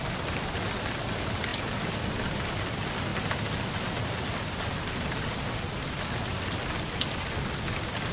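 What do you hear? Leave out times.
Steady rain, an even hiss with a few sharper drop ticks scattered through it.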